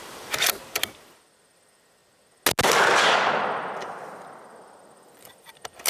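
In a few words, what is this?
shotgun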